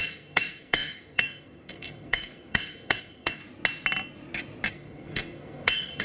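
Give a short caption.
Hand hammer striking a red-hot steel knife blade on an anvil to forge its bevel.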